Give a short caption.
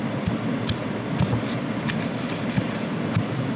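Stone pestle pounding dried red chillies, garlic and salt in a stone mortar.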